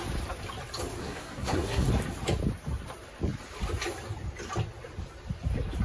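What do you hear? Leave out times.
Wind buffeting the microphone in uneven gusts on a small open boat, with scattered light knocks and rustles as a herring net is hauled in over the side.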